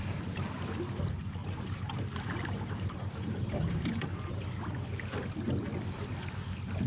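Steady low wind rumble on the microphone, with scattered light clicks and taps of a fillet knife, plug and thread being handled on a plastic cutting board. A louder low thump comes near the end.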